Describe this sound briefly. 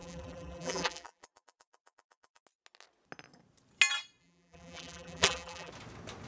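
Steel conduit and a claw hammer clinking and knocking on concrete.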